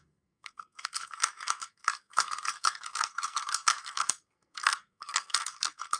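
Magnetic 3x3 speedcube being turned fast by hand: rapid plastic clicking and clacking of layer turns in bursts, with short pauses between them.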